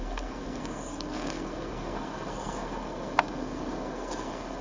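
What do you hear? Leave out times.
Footsteps swishing slowly through grass and low shrubs on damp ground.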